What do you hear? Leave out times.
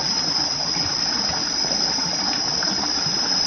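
Stream water running and trickling over rocks.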